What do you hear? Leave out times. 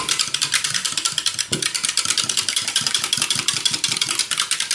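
Wire whisk beating eggs and milk in a clear jug: a fast, steady clatter of the wires against the sides.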